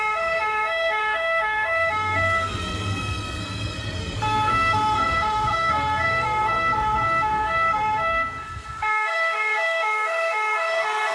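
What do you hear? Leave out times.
Automatic track warning system (ATWS, Rottenwarnanlage) horns sounding a loud, pulsing multi-tone warning, the signal that tells track workers a train is approaching. Passing trains rumble and rush underneath.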